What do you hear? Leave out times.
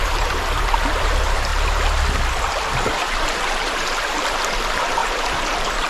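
Shallow, stony mountain brook babbling steadily over rocks.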